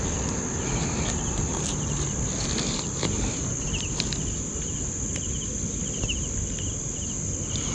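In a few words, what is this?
cricket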